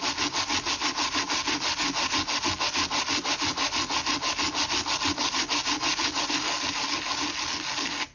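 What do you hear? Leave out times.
A brush scrubbing a coin in foamy cleaning paste, fast and even.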